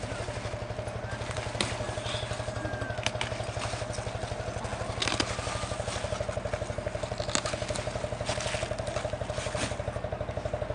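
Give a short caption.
Leafy greens being picked by hand, with a few scattered snaps and crackles of leaves and stems breaking off, over a steady, evenly pulsing motor drone.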